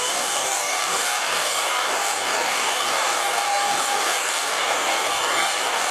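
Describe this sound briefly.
Steam locomotive blowing off steam: a loud, steady hiss that does not let up.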